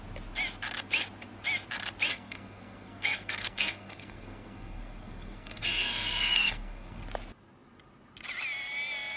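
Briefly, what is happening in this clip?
Leica Minilux compact film camera being worked close to the microphone: a run of small sharp mechanical clicks.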